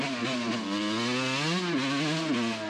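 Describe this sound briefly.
2001 Suzuki RM125 two-stroke engine being ridden, revving up and down repeatedly with the throttle. The silencer has almost no packing left, so the exhaust sounds like a hollow tin can.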